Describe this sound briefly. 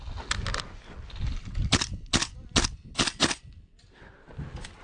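An airsoft rifle firing in strings of sharp, snapping shots.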